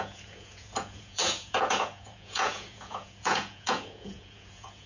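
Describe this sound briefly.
Sharp metallic clicks and ticks, about twenty of them spaced irregularly, from a small 11 mm wrench being worked on the fuel-line fitting of a Briggs and Stratton engine's carburetor.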